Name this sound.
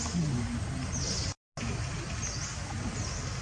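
chirping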